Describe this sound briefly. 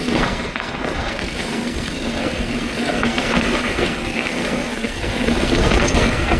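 Bicycle being ridden along a trail: steady tyre and rolling noise with wind rumble on the microphone and scattered clicks and rattles.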